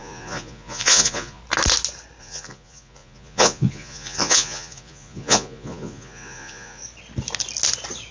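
Blue slime being squeezed, folded and stretched by hand, giving a string of irregular sharp pops and crackles as air pockets burst.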